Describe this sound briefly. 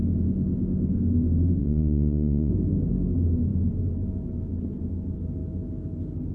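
A bus engine and drivetrain heard from inside the passenger saloon while the bus drives, the engine note rising and falling several times as it speeds up and slows, over a steady whine.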